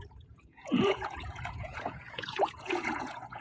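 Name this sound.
water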